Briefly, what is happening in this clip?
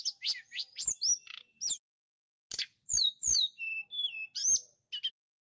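A hill blue flycatcher (tledekan gunung) singing a long run of loud, rapid, high sweet warbling phrases of quick rising and falling notes, with short pauses between phrases.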